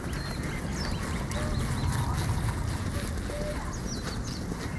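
Birds chirping, with short high calls scattered throughout, over a steady low rumble.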